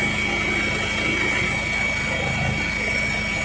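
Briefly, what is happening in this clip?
Helicopter in flight: a steady drone of engine and rotor.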